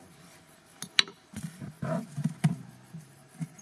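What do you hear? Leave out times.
Close-up handling sounds of hands working cardboard and string.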